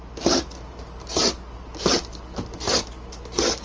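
A small blade slitting the plastic shrink wrap on sealed trading-card hobby boxes, one box after another: five short rasping strokes, a little under a second apart.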